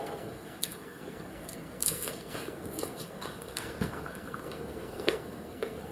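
A person biting into and chewing crispy fried roll samosa, with irregular crunches; the loudest crunch comes about one and a half seconds in.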